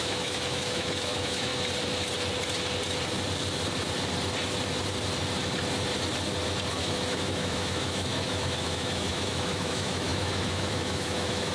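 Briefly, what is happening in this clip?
High-pressure gas burner flames hissing steadily under a steel karahi, with the chicken karahi sizzling in desi ghee.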